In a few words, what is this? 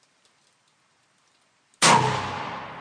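rifle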